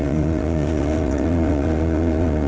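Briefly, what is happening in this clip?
A 9.9-horsepower outboard motor driving a small boat at a steady cruising speed: an even, unbroken drone.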